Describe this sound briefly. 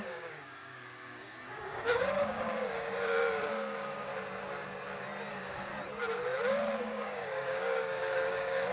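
Quadcopter motors and propellers whining, heard from the quad's own onboard camera, the pitch rising and falling with the throttle.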